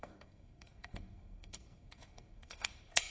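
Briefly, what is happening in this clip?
Small clicks and taps of a carburetor and intake gasket being handled and seated by hand on a small engine.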